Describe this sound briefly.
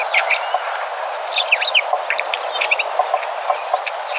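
Many songbirds singing and chirping at once, short quick calls overlapping without a break, over a steady background hiss.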